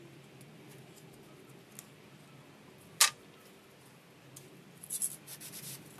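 Hand-tool work on a spray-paint painting: light scratching and small ticks. One sharp click comes a little over two and a half seconds in, then a quick flurry of crackling ticks near the end.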